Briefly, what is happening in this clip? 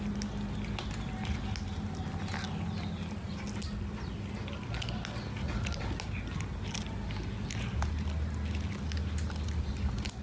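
Chickens clucking.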